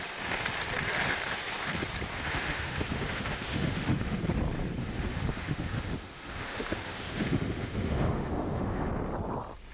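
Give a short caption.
Wind buffeting the microphone during a downhill ski run, mixed with the hiss of skis sliding over snow.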